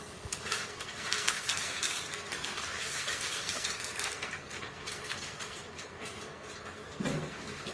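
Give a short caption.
Kitchen sounds over a steady low rumble from the lit gas stove.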